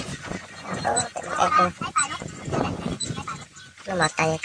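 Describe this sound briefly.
Voices talking, in short phrases with pauses between them.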